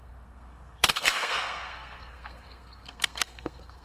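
Single shot from a Bergara B-14 .22 LR bolt-action target rifle firing Aguila Super Extra 40-grain rounds: a sharp crack about a second in, with a short echo. About two seconds later come a few quick metallic clicks as the bolt is worked.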